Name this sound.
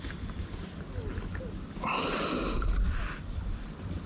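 insect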